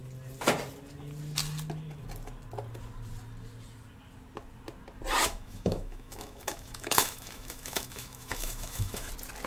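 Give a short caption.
Panini Absolute football card mini boxes and pack wrappers being torn open by hand: irregular rips, crinkles and clicks of cardboard and wrapper.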